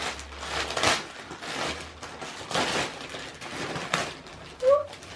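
Christmas wrapping paper and tissue paper crinkling and tearing as a present is unwrapped by hand, in several rustling surges, with a brief voiced murmur near the end.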